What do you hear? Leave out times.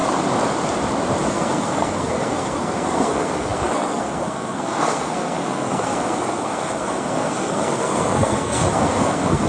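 Sea waves washing on a rocky shore, with wind buffeting the microphone.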